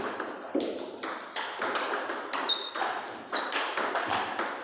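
Table tennis balls being hit with paddles and bouncing on the tables: a quick, irregular run of sharp clicks from two rallies going at once, echoing in the room.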